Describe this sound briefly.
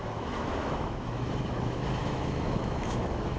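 Trail motorcycle engine running on the move, heard from the rider's own bike, with wind noise.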